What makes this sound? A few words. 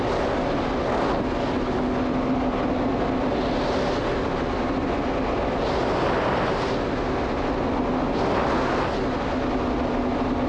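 jet ski engine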